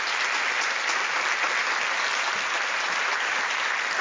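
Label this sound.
audience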